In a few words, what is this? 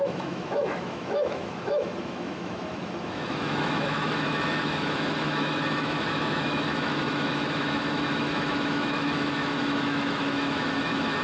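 dog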